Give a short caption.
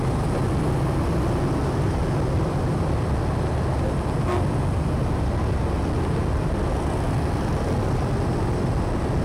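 Steady traffic noise from a moving motorbike in dense scooter traffic: engine and road rumble, heavy with wind on the microphone.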